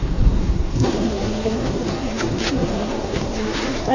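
Footsteps in snow: a series of short crunching steps from about a second in. Before that, a low wind rumble on the microphone.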